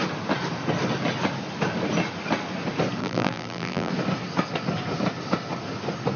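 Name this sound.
steam train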